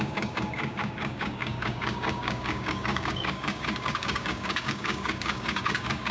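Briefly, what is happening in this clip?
A treadmill's motor and belt running, with a fast, even patter of the dog's paws trotting on the belt.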